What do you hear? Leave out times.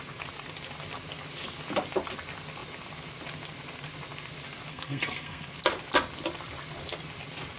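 Miso soup simmering in a hammered aluminium yukihira pan on a gas stove, a steady bubbling hiss, with scattered clinks and knocks of a metal ladle against the pan.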